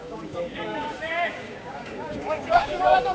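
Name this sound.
voice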